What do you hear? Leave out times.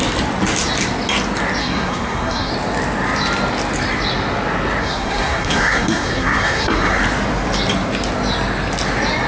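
Close-up eating sounds of a man eating luchi and vegetable curry by hand: wet chewing, lip smacks and the soft tearing of the fried bread, with clicks of fingers on a steel plate. A bird calls repeatedly in the background.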